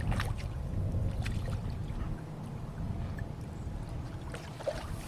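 A hooked fish splashing and thrashing at the water's surface as it is drawn into a landing net, with a few sharp splashes early on and the loudest splashing near the end as it goes into the net. Wind rumbles on the microphone underneath.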